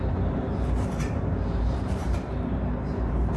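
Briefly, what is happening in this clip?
Cleaver slicing raw pork on a wooden chopping board.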